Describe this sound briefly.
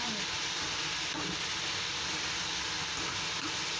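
Eggplant frying in hot oil in a skillet, sizzling steadily, with scattered clinks of a utensil stirring against the pan.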